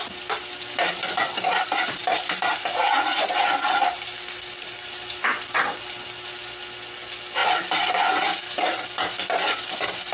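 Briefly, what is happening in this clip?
Chopped onion and garlic sizzling and crackling in hot cooking oil in a pot, with a spoon stirring them.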